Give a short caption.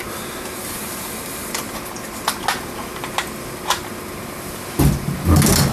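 Scattered clicks and light knocks of objects being handled while someone fetches a multimeter from around the bench.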